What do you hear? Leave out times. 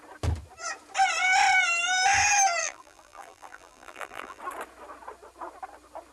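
Chicken sounds.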